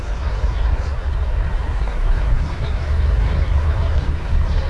Victoria Gardens, San Ġwann, Swieqi, Malta - ambience
Nature is rare in Malta, trees too. The land is used and utilized almost everywhere. While travelling with the bus, I've looked into that valley called Victoria Garden, from above, and I was curious about what to hear...
(SD702, DPA4060)
San Ġiljan, Malta, 7 April